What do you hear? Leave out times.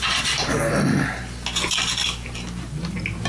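Knives and forks scraping and clinking on plates as steak is cut, in irregular short clicks.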